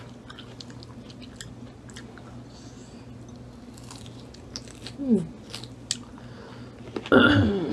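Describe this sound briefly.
Close-up chewing and crunching of Caesar salad, romaine lettuce and croutons, with scattered small crisp crunches throughout.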